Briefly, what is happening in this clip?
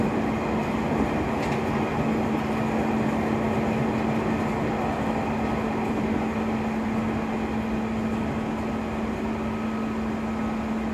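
Running noise of a JR 205 series 600 electric train with field-added excitation control, heard inside the carriage while it travels at speed: a steady rumble from wheels and track.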